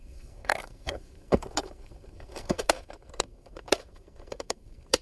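Irregular clicks and light crackles of plastic fishing tackle being handled up close: a soft-plastic lure package and a tackle box.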